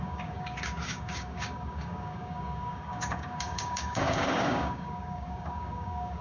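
Gas stove burner being adjusted at its knob: two runs of sharp clicks, then a short rush of gas flame about four seconds in, over a steady low burner rumble.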